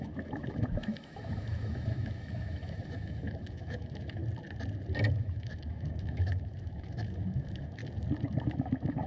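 Underwater sound on a coral reef: a steady low rumble with many sharp clicks and crackles scattered throughout, and one louder crack a little past halfway.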